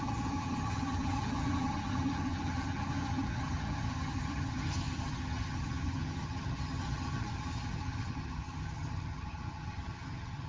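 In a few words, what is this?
freight train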